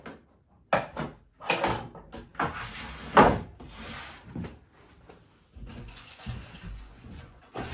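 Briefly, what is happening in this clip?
Festool Kapex KS 60 sliding compound mitre saw starting up and crosscutting a hardwood board.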